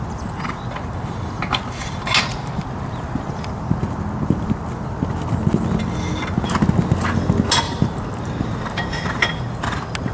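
Horse's hoofbeats on sand footing as it canters and jumps fences, a cluster of thuds in the middle. Two sharp clicks a few seconds apart are the loudest sounds.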